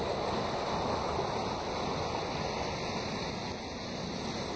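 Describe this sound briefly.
Shallow river rushing over rocks and small rapids: a steady, even rush of water.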